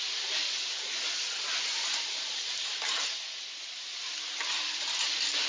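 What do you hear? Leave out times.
Steady hiss of outdoor background noise.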